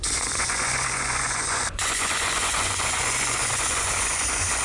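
Whipped-cream dispenser hissing as it sprays cream onto a drink: one long spurt, a split-second break about two seconds in, then a second long spurt.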